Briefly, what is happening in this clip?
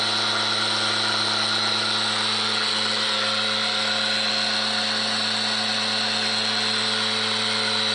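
Small electric grain mill running steadily as it grinds grain into flour: an even motor hum with a high whine.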